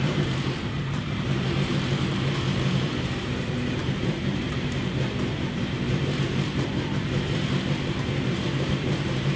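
Freshly built Nissan SR20 four-cylinder engine running steadily in its first runs after being wired up.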